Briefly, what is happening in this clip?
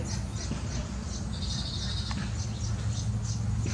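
Baya weavers chirping at their grass nest: a steady run of rapid, short, high-pitched chirps.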